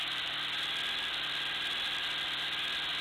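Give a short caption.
A 1975 Honda GL1000 Gold Wing's flat-four engine runs steadily on one of its first runs after sitting dead, newly fitted with fresh timing belts.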